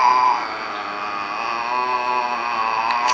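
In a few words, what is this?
cat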